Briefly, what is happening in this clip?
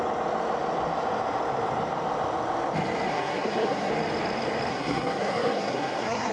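Radio-controlled model trucks and machines running, a steady mechanical hum with motor and gear whine, including a rising whine and later a falling one.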